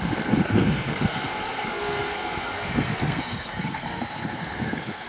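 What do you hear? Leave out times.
Intermodal freight train's container wagons rolling past at speed: a steady rumble of wheels on rail with irregular thumps. It slowly fades as the last wagons pull away.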